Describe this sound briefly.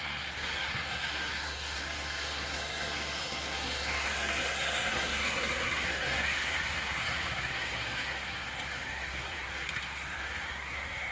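SAME Laser 90 tractor's air-cooled diesel engine working steadily under load while pulling a harrow through tilled soil.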